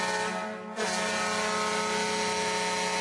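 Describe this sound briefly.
The Gatineau Olympiques' hockey goal horn sounding a steady chord of several tones in long blasts.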